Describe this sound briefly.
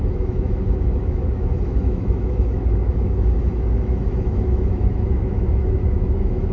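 A large Sardinia Ferries car ferry's engines running as a steady low rumble with a humming tone, growing slowly louder as the ship comes closer.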